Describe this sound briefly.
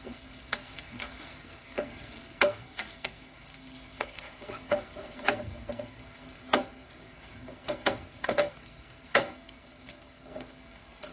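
Metal spatula scraping and tapping against a square frying pan, in many irregular clicks and scrapes, as a thin egg-white omelet is cut and turned. A faint sizzle of the egg frying over low heat and a steady low hum lie underneath.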